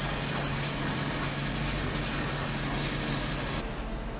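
Flow Mach 3 waterjet cutter's high-pressure jet cutting a tile: a loud, steady hiss that cuts off abruptly about three and a half seconds in.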